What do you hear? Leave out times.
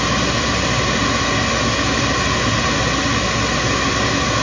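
Jet airliner's turbofan engine running steadily at idle: an even rushing noise with a steady high whine through it.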